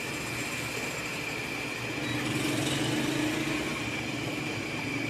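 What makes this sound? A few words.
mechanical hum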